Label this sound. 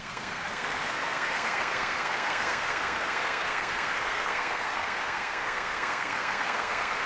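audience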